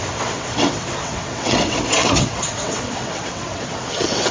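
Spoon knocking and scraping against a plate while eating rice: a few short knocks, the loudest and heaviest about two seconds in.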